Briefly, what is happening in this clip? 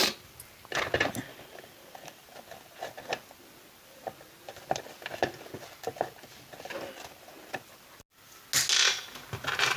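Clicks, taps and knocks of small plastic and metal toy tractor model parts being handled and fitted together on a wooden workbench.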